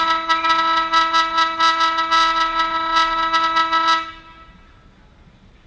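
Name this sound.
horn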